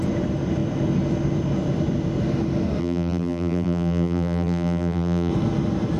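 Boeing 737-800's CFM56-7B jet engines running steadily at low taxi power, heard inside the cabin over the wing: a steady rumble with a held hum and a thin high whine.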